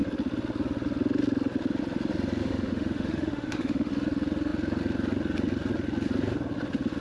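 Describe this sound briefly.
KTM 500 EXC dirt bike's single-cylinder four-stroke engine running steadily at trail speed on singletrack, the bike making its way on a hot, dragging clutch.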